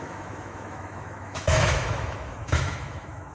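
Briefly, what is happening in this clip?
Fireworks bursting: sharp bangs, each trailing off.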